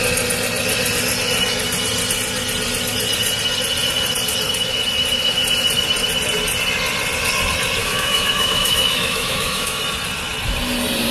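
A pickup truck's tailgate ice-melt spreader running while the truck drives slowly: steady mechanical and road noise with a thin, steady high whine through most of the stretch, fading out a little before the end.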